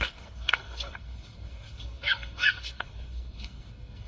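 A small dog barking in several short, high-pitched yaps that come in quick clusters, over a faint low rumble.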